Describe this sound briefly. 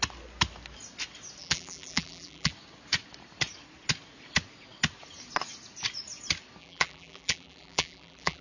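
Pestle pounding chili in a stone mortar.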